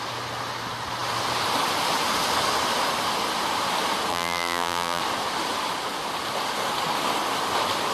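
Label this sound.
sea surf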